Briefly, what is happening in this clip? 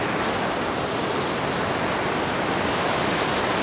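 Small ocean waves breaking and washing up a sandy beach: a continuous rush of surf that swells and eases.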